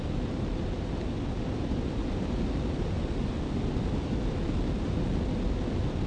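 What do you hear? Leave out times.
Suzuki Bandit motorcycle at a steady cruise, heard as a loud, even rush of wind over the bike-mounted camera's microphone with the engine's steady note underneath.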